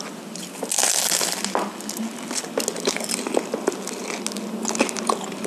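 A bite into a homemade chicken shawarma in toasted flatbread, with a loud burst of crunching and tearing about a second in, then close-up chewing with scattered crackles. The wrap is crisp: it crunches as it is bitten and chewed.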